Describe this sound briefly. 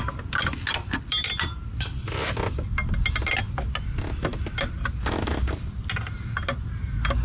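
Plastic radiator fan shroud being worked down into its slot in the engine bay by hand: a run of irregular sharp clicks and knocks of plastic against metal and plastic, over a low rumble.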